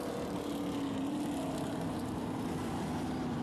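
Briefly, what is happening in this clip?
A field of open-wheel modified race cars running at speed around a short oval, several engines at once, their notes rising and falling as cars pass and fade.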